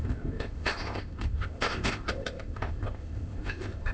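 Crockery and metal clinking as soup is served: several sharp clinks of white ceramic bowls and plates and of metal at a soup pot, over a steady low hum.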